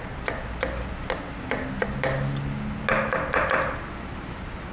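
Chef's knife chopping through diced onion onto a wooden cutting board. Single knocks come about every half second, then a quick run of four louder strokes a little past three seconds in, and one more near the end.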